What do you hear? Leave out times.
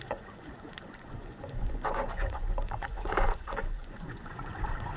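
Underwater sound of a scuba diver's regulator breathing: slow cycles of hissing inhalation and bubbling exhalation, over a constant faint clicking and crackling.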